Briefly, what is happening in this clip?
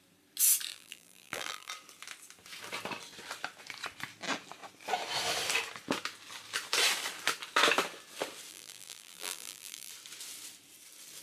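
Aerosol spray-paint can hissing in separate bursts.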